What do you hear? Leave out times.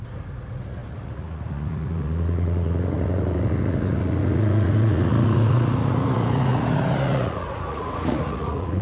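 Several customised heavy trucks, among them a Scania, driving past one after another with loud engines and exhausts, and horns sounding in long held blasts.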